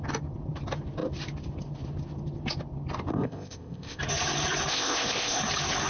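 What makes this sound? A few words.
water tap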